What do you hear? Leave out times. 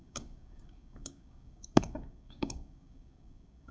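Irregular sharp clicks of someone working a computer, about a dozen.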